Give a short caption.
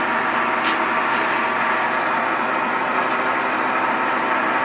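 Electric motor and hydraulic pump of a scrap-metal baling press running steadily with a humming whine while the press works old corrugated tin sheets.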